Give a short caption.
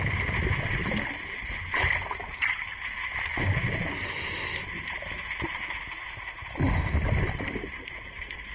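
A diver breathing through a regulator underwater, heard in turns.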